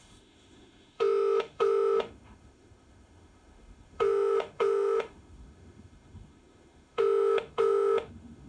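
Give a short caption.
Telephone ringback tone from a smartphone's loudspeaker, in the British double-ring pattern: two short rings.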